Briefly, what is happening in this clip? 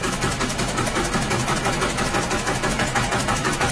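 Junior Engineer SE-100 model beam steam engine running steadily on steam, its small piston, beam and flywheel linkage making a fast, even beat of soft clicks.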